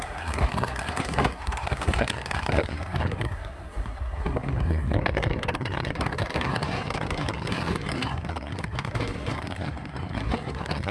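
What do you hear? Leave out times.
Mercedes-Benz E63 AMG (W212) naturally aspirated V8 running at highway speed under a steady rush of wind and road noise.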